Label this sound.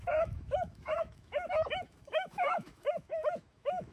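dog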